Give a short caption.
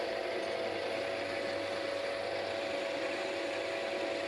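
Bernardo P 600 G metal lathe running steadily at about 560 rpm while a parting blade in a rear toolpost cuts into a steel bar: a steady whine over a constant cutting hiss, with no squeal or chatter, the sign of a clean, stable parting cut.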